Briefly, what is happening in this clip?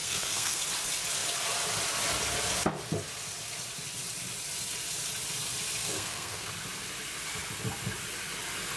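Cold tap water running into a kitchen sink as a hot cast-iron roaster is emptied and rinsed.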